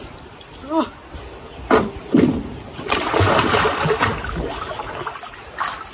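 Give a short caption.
A person plunging into an above-ground backyard swimming pool.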